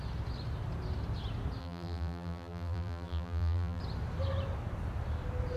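Outdoor ambience: scattered short bird chirps over a steady low rumble. A steady tone sets in near the end.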